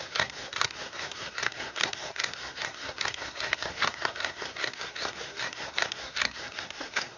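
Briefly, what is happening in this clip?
Sycamore bow drill.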